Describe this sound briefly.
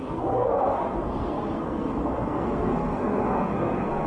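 Formation of F/A-18 Hornet and Super Hornet twin-engine jets passing overhead, a rushing jet roar that grows steadily louder as they approach.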